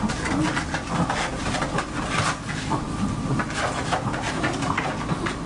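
Maltese puppy's paws rustling and scratching on disposable pee pads and the plastic tray as it moves about sniffing, giving irregular crackly scuffs throughout.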